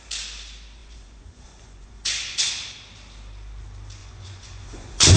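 Two sharp knocks about half a second apart in a quiet hall, then near the end a kendo practitioner's loud kiai shout, held and falling slightly in pitch, as the men (head) strike is launched.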